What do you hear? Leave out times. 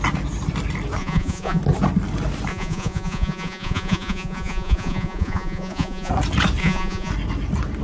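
Pug puppies panting while they play-wrestle, with irregular scratching and light knocks from their paws against a suitcase.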